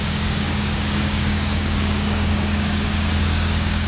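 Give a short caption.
Water spraying from a self-service car wash wand onto a car.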